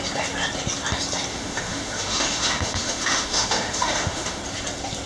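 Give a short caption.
Dogs eating from stainless steel bowls: wet, clicky chewing and lapping, with the food and tongues working against the metal.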